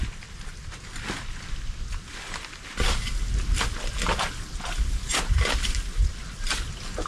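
A digging tool chopping into the soil in a run of sharp strikes, starting about two and a half seconds in, over a steady low rumble of wind on the microphone.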